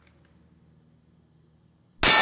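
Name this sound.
suppressed rifle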